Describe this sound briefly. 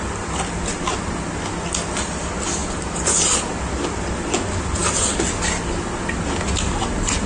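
Eating rice by hand: fingers squishing and mixing rice with dal and pork curry on a plate, along with chewing and lip-smacking, heard as many short wet clicks scattered throughout.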